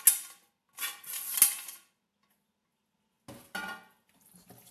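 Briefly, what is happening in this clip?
Spoon scraping and knocking against a container and the pot as leftover marinade is scooped onto a raw whole chicken: two bursts of clatter with a few sharp knocks.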